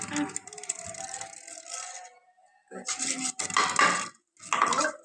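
Green plastic soft-drink bottle spun on a wooden tabletop, scraping and rattling as it turns and slows. Two sharp knocks come about four seconds in.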